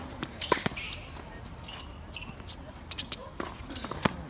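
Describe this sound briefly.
Tennis balls struck by rackets and bouncing on a hard court.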